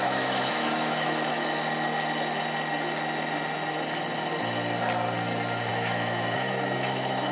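Proxxon bench disc sander running steadily while the end of a thin wooden strip is held against the spinning abrasive disc, a continuous motor hum with the hiss of wood being sanded.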